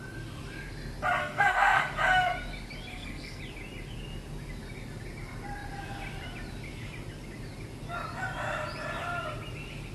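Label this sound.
rooster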